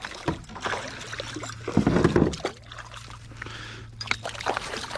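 A hooked chain pickerel splashing and thrashing at the water's surface beside a kayak as it is reeled in and lifted out, water sloshing and dripping, with a louder burst about two seconds in.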